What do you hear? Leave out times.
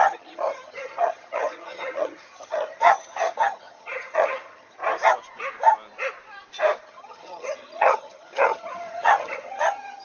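A dog barking over and over in short, sharp barks while running an agility course.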